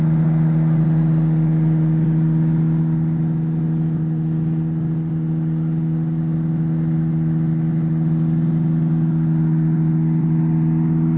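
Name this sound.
aircraft engine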